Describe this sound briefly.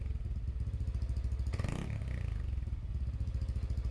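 Yamaha NMAX 155 scooter's single-cylinder engine running through an aftermarket OPP Podium power pipe exhaust. It idles steadily and is revved several times, the note rising quickly and falling back to idle each time.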